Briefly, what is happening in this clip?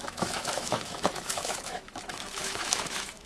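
Knife packaging being unpacked by hand: the cardboard box opened, a paper insert and bubble wrap crinkling in irregular crackles and clicks.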